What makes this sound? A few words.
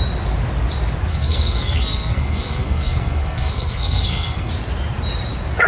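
bird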